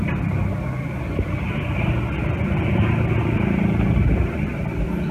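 Jet engine noise of a FedEx Boeing 777-200 flying overhead: a steady low rumble with a fainter hiss above it, growing a little louder about three and a half seconds in, then easing.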